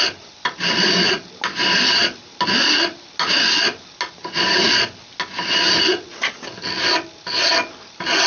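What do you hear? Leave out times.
Hand file scraping back and forth across a cast aluminium anvil casting held in a vise, dressing off its parting line.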